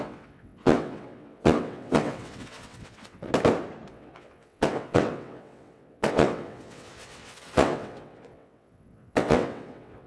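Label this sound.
fireworks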